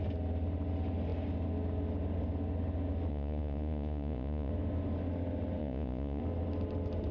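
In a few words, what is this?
excavator engine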